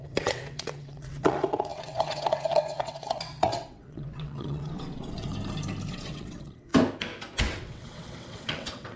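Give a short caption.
Kitchen clatter while making coffee.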